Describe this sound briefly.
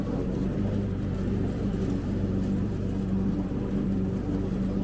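Cub Cadet zero-turn riding mower's engine running at a steady speed while mowing tall pasture grass, with an even, unchanging pitch.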